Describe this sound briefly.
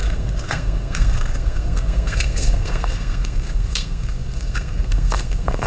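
Small craft knife cutting through paper and a sticker sheet, with light paper rustling and scattered short clicks.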